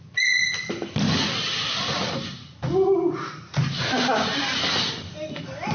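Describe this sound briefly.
BMX bike riding a wooden indoor ramp.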